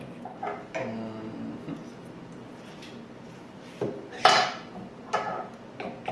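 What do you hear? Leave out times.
Irregular clicks and knocks of small plastic and metal parts being handled and fitted together.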